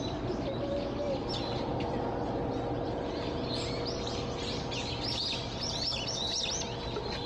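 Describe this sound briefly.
Small birds chirping.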